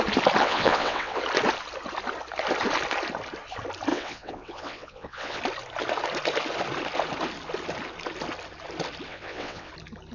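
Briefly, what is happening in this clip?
A dog making sounds over an uneven rushing, rustling noise that swells and fades several times.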